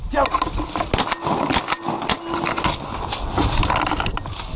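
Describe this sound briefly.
Honking waterfowl calls.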